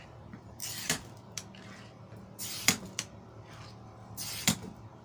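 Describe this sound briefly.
Diamond-tipped glass cutter scoring mirror glass along a ruler.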